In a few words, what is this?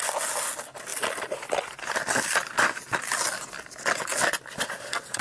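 plastic packaging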